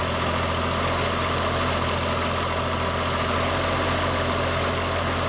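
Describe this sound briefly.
Avant 528 compact loader's diesel engine running steadily with its backhoe attachment digging, a low, even hum that holds without change.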